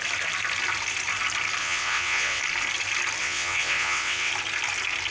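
Tofu deep-frying in hot oil in a wok: a steady, dense sizzling crackle.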